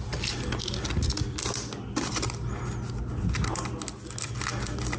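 Football trading cards being handled and flipped through: an irregular run of short clicks and scrapes of card stock sliding over card stock, with one sharper snap about one and a half seconds in.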